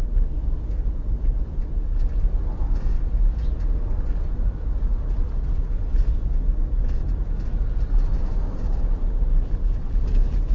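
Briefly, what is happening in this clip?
A car driving along a paved road: a steady low rumble of engine and tyre noise that stays even throughout.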